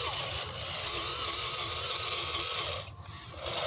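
Electric motor and gearbox of a 1/10 scale RC crawler whining as it drives, the pitch wavering with the throttle, with a short lull about three seconds in.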